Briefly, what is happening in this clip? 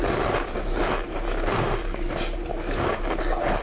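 Close-up crunching and chewing of ice chunks, with a metal spoon scraping in a metal bowl. Dense crisp crackles throughout, over a steady low hum.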